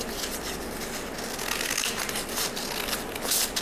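Scissors snipping through a brown paper sewing pattern, with a few sharp clicks of the blades, one about two seconds in and several close together near the end.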